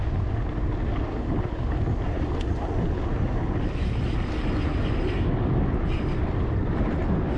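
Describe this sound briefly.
Wind buffeting a GoPro's microphone on a bicycle ridden at speed, over the steady rush of tyres on a gravel road, with a few small clicks and rattles.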